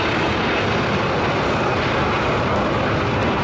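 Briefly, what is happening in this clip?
Gulfstream G-V's two rear-mounted Rolls-Royce BR710 turbofans at takeoff power, a steady loud jet noise through the takeoff roll, rotation and lift-off.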